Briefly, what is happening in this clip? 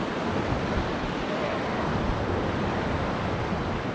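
Steady rush of wind buffeting the microphone over open water, with no distinct events.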